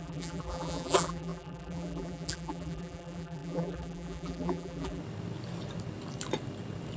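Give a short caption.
Close-miked chewing of a chicken momo.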